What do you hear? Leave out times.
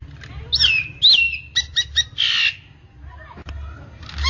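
Common myna calling.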